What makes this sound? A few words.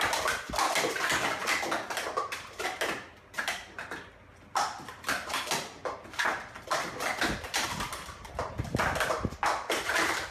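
stacking cups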